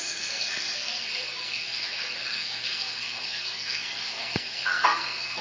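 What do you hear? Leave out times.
Aquarium filter water splashing and trickling steadily into the tank.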